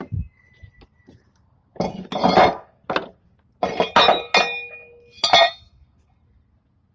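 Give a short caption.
Wooden cribbing blocks and the steel parts of a hydraulic bottle jack being handled and shifted.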